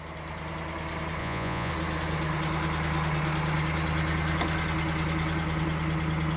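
The 1969 Camaro Z/28's 302 V8 idling with a steady, even rumble, fading in over the first couple of seconds. A light click about halfway through as the driver's door is unlatched.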